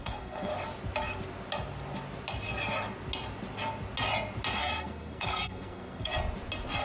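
Metal spoon stirring a soy and oyster sauce in a nonstick frying pan on low heat, scraping and clinking against the pan repeatedly, about every half second.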